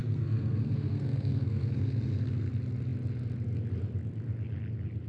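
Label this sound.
aircraft engine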